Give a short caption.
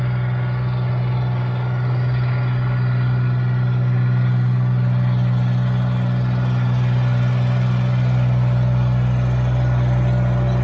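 Kubota BX1850 compact tractor's three-cylinder diesel engine running at a steady speed, a constant drone that grows a little louder as the tractor comes closer and passes.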